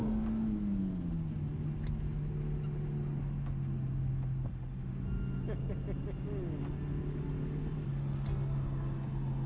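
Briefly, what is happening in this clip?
Mazda MX-5 NC's four-cylinder engine held high in the revs on track.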